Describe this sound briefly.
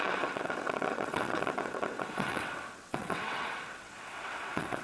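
Aerial firework shells bursting.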